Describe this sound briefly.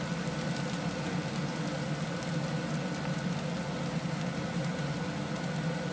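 Fried rice sizzling in a wok over a steady low hum.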